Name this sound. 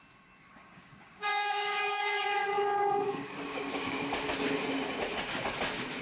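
train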